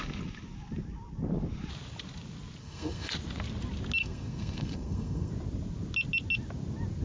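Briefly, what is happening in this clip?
Wind buffeting the microphone as a steady low rumble.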